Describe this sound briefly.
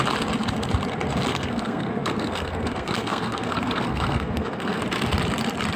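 Crinkling and rustling of a foil snack packet as crunchy puffed sticks are shaken out of it into a hand.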